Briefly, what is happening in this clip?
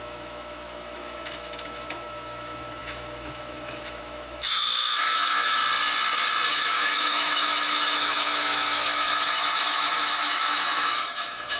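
Tabletop tile saw, its motor first running unloaded with a steady hum.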